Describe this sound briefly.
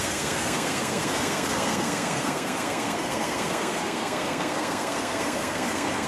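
Norfolk Southern freight train's cars rolling steadily past: a continuous loud rushing and rumbling of steel wheels on the rails.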